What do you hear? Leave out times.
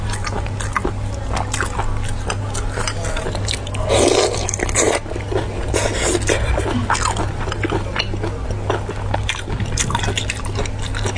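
Close-up eating sounds of sea snail meat being bitten and chewed, with many wet mouth clicks and smacks over a steady low hum.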